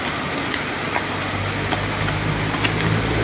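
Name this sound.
rapids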